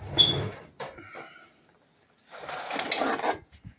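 Metal sheet pan being put into a home oven: a clank with a brief metallic ring about half a second in, then about a second of scraping as the pan slides across the wire oven rack.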